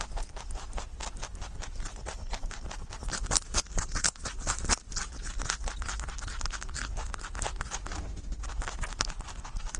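Rabbit chewing carrot pieces close to a microphone: a rapid, irregular run of crisp crunching clicks.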